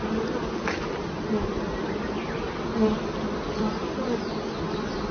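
Honeybees from an opened hive buzzing in a steady, dense hum, with a light click about half a second in.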